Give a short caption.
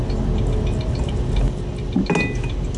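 A spatula stirring onions and garlic in an enamelled cast-iron pot, with faint small ticks.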